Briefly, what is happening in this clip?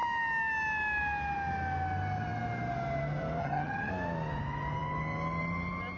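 Fire truck sirens wailing, their pitch rising and falling in long slow sweeps, as several fire trucks pass one after another.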